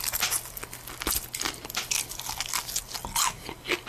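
Crunching and chewing on crispy fried chicken close to the microphone: irregular crisp crunches, with louder bites about a second in and again near three and a half seconds.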